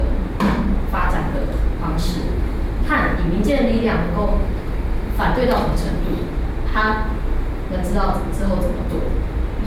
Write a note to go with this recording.
Forum, Share hiking eastern Taiwan environmental changes and problems, Sony PCM D50 + Soundman OKM II